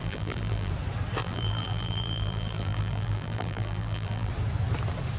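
Steady, high-pitched drone of insects, cicadas or crickets, with scattered small clicks and rustles and a brief thin whistle about one and a half seconds in.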